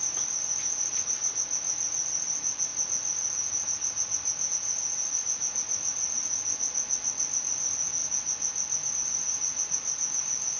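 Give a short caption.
Insect chirping, a high-pitched trill pulsing evenly and without a break.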